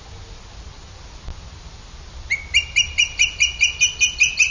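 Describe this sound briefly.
Booted eagle calling.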